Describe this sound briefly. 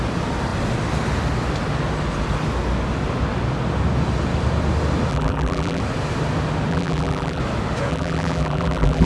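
City traffic hum and wind buffeting the microphone, mixed with the low, wavering engine drone of an excursion boat turning and pulling away on the canal.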